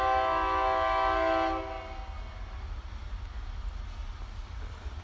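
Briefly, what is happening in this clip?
Train horn blowing two long blasts, several notes sounding together.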